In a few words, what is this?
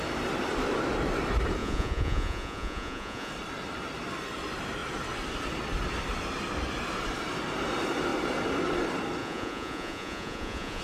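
freight train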